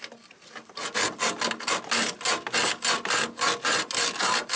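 Fast, even rasping strokes, about three or four a second, starting about a second in after a short lull.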